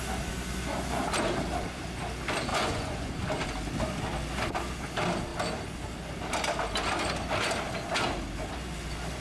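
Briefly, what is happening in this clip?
Heavy earthmoving machinery at work: a diesel engine runs steadily under irregular metallic clanks and knocks.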